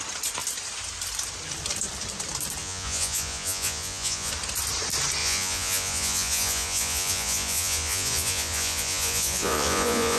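Steady light rain falling, with many small drops ticking on hard surfaces.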